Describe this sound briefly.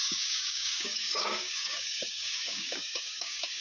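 Food frying and sizzling in a pan, stirred with a spatula that scrapes now and then.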